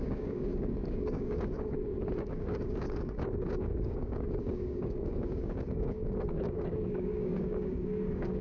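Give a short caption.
Loud, steady wind buffeting the microphone of a camera riding on a moving bicycle, over a low rumble with a faint steady hum, the sound of the bike rolling on asphalt.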